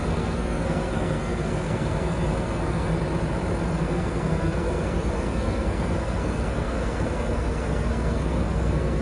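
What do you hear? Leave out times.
John Deere 748L grapple skidder's diesel engine idling steadily.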